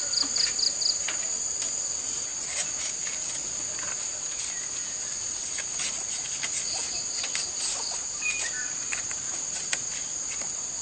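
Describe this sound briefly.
Forest insects: a steady high drone.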